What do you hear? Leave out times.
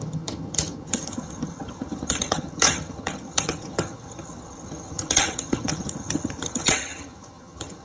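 Corn cobs roasting directly over a gas burner flame, the kernels popping with sharp, irregular cracks.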